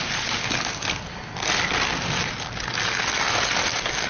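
Foil food pouch and its plastic carrier bag crinkling as they are handled, with a brief lull about a second in.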